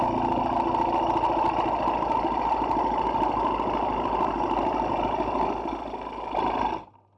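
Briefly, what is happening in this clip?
Industrial sewing machine doing hand-guided hoop embroidery.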